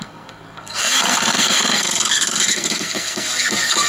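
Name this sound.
drill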